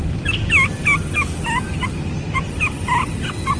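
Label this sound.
puppy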